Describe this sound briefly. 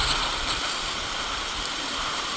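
Steady rushing noise of skiing downhill on snow: wind over the moving microphone mixed with skis sliding and scraping on the groomed snow.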